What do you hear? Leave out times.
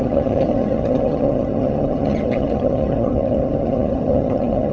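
Steady underwater noise of a swimming pool picked up by a submerged camera: an even hum and hiss, with a few sharp clicks during underwater rugby play.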